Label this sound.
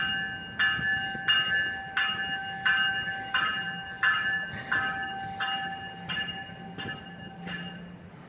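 train bell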